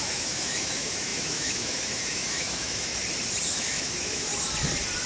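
Steady, high-pitched drone of insects in outdoor ambience, with a few low rumbles near the end.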